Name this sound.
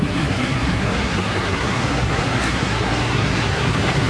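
road traffic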